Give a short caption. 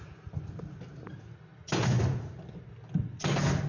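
Pneumatic nail gun firing nails through an MDF panel into wooden battens: four sharp shots.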